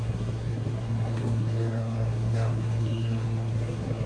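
Restaurant room tone: a steady low hum with faint murmuring voices in the background and a few light clicks.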